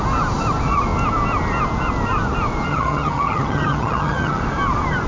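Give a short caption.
A large flock of geese calling faintly, many short honks overlapping in a continuous chatter, over a low steady rumble.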